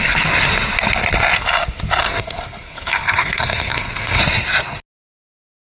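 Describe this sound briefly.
Fast mountain river rushing over rocks, heard as a steady hiss.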